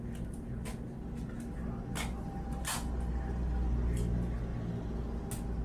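Scattered light clicks and taps from small objects being handled close to the microphone, the loudest about three seconds in, over a low rumble that swells in the second half.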